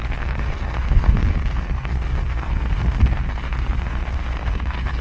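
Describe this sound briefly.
Wind buffeting the microphone: a steady low rumble that swells in gusts several times, over a continuous hiss.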